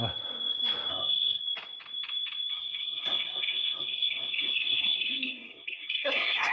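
Microphone feedback: a loud, high, steady whistle that starts pulsing several times a second about one and a half seconds in, then jumps to a slightly lower, louder pitch about five and a half seconds in.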